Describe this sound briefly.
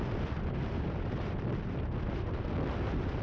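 Heavy wind buffeting on the microphone of a roof-mounted camera on a vehicle moving at highway speed, a steady low rumble mixed with road noise.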